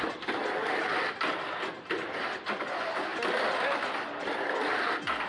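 Tamiya Mini 4WD car running laps on a plastic track: its small electric motor and gears buzzing as the car rattles along the track, with scattered sharp clicks.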